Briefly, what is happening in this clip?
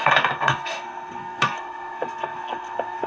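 Metal parts of a watchmaker's lathe being handled.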